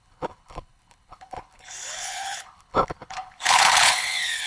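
Cordless drill spinning a socket to back out the ignition coil bolts on a Honda GX390 engine, in two short runs: a brief, quieter one about one and a half seconds in and a louder, longer one near the end.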